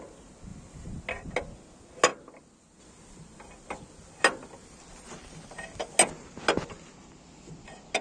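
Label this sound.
metal clanks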